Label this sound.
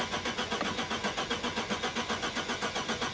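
car starter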